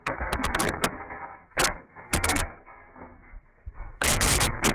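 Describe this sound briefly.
Wood lathe roughing an off-centre green-wood blank.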